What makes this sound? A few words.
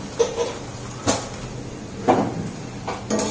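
strainer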